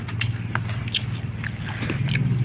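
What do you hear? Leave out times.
Thin makeshift wooden chopsticks clicking and scraping against plastic bowls in light, irregular taps, with chewing between them.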